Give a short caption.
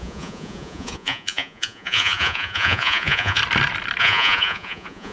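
Ceramic dishes and utensils knocking and clinking on a wooden tray.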